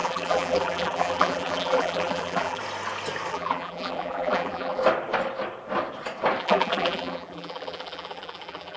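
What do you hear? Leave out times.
Washing machine with water rushing in and the wash sloshing in the drum.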